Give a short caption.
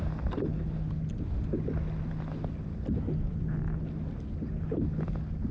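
Small waves slapping against a plastic kayak hull as it rocks at anchor.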